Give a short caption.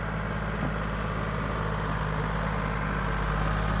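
Farm tractor's diesel engine running steadily as it tows a road grader along a dirt forest road.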